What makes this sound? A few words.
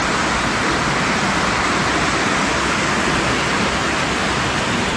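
stream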